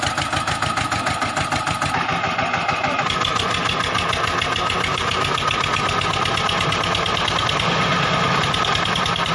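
Tractor diesel engine running with a rapid, even knock, growing a little louder about three seconds in.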